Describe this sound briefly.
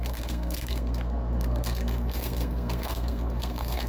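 Trading cards being handled and sorted by hand: irregular crisp crinkling and clicking, over a steady low hum.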